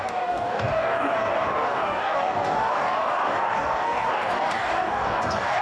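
A basketball being dribbled on a hardwood court, a few low bounces, over the steady noise of an arena crowd with voices.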